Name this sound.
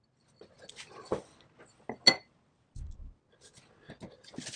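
scrubbing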